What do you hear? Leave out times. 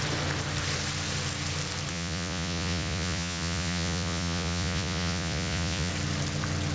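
Hot oil in a deep fryer sizzling and bubbling hard as a batch of bugak is tipped in and stirred with wire skimmers.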